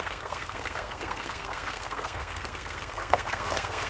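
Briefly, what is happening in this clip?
Water trickling and running steadily.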